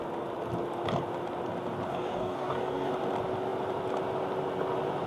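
Honda Accord Type-S wagon heard from inside the cabin, cruising on a wet track: a steady engine note over a constant hiss of tyres on wet tarmac, with a few light ticks about a second in. The engine note drops away just before the end.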